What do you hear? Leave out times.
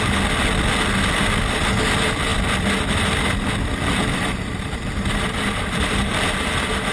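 Motorcycle under way at road speed.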